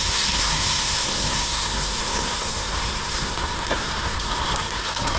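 Breaded cheese balls deep-frying in hot oil in a small stainless-steel saucepan: a dense, steady sizzle of bubbling oil with a few sharp pops.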